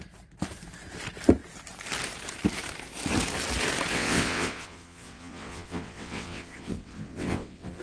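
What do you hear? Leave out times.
A cardboard shipping box being opened by hand.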